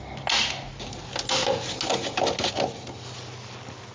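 Sharp plastic clicks at a consumer unit as breaker switches are flipped, the loudest about half a second in, followed by a run of lighter clicks and taps as a screwdriver is handled.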